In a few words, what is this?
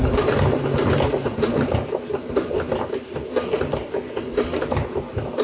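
sewing machine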